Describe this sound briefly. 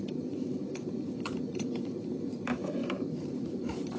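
Scattered light clicks and taps of small makeup items being handled in a makeup bag, over a steady low hum. One sharper knock comes late on.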